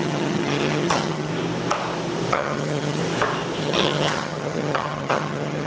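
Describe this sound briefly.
Meat cleaver chopping duck on a thick wooden chopping block.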